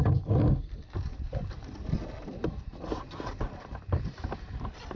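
Wind rumbling on the microphone, with irregular knocks and rustling from handling.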